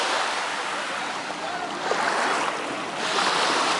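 Small surf washing onto a sandy beach, a steady wash that swells and eases, rising twice.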